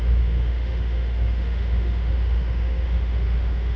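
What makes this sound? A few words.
subway train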